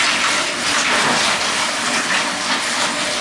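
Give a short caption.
Steady hissing noise, with faint sustained low tones underneath.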